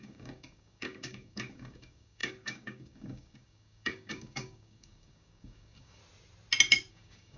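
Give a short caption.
Small metallic clicks and clinks of a drill bit being fitted into a pillar drill's chuck and the chuck being tightened by hand, coming in irregular runs.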